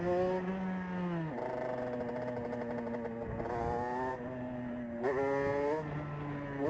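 Small two-stroke supermoto engine riding under throttle. Its pitch climbs and falls as the bike accelerates and shifts, with fresh bursts of throttle just after the start and twice near the end.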